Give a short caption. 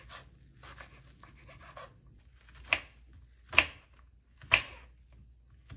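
Kitchen knife chopping enoki mushrooms on a wooden cutting board.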